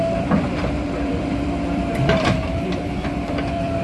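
JCB 3DX backhoe loader at work, its diesel engine running steadily with a high whine, and a few sharp knocks and clanks about half a second in and again near the middle.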